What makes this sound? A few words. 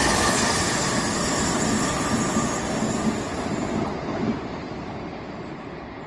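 train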